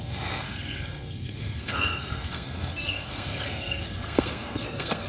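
Outdoor field ambience: low wind rumble on the microphone, with several short, high bird chirps scattered through it and a couple of faint clicks.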